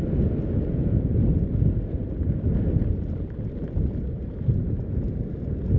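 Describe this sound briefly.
Wind buffeting the microphone during a fast mountainboard ride, mixed with the rumble of the board's wheels rolling over a bumpy grass track. It is a loud, uneven low rumble throughout.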